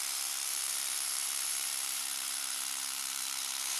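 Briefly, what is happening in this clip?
DeWalt hammer drill with a long bit drilling into rocky ground.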